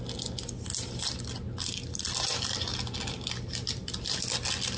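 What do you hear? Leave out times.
Crinkling and crackling of a rolled diamond-painting canvas and its packaging being handled.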